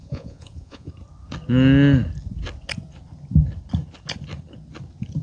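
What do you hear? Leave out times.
Close-up chewing of tender boiled pork in a mouth, with wet clicks and soft smacking throughout.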